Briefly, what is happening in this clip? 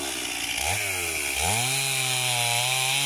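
Two-stroke chainsaw engine running, its revs rising and falling in several swells.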